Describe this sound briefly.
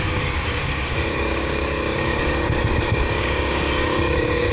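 Go-kart engine running hard, heard from on board the kart.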